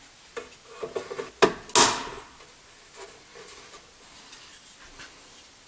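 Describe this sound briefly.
Plastic side mirror of a van being handled and pressed into its mount.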